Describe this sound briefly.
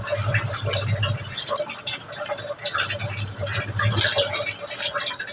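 Thick chicken tomato sauce simmering in a frying pan, with many small bubbling pops while a spatula stirs and scrapes through it. A faint low hum runs underneath.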